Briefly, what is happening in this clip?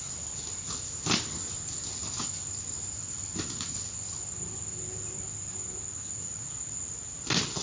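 A steady high-pitched insect drone. Over it come a few sharp snaps.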